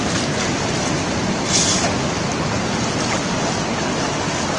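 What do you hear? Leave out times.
Shallow ocean surf washing over wet sand, with wind buffeting the microphone and a few short splashes in the water.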